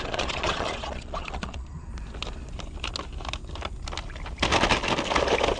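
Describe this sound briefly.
Close handling noise.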